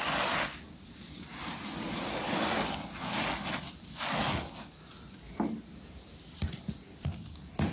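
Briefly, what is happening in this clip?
Dry, crumbly concrete being crushed and crumbled between bare fingers, giving repeated gritty crunches as the pieces break up and grit and dust fall back onto a pile of rubble.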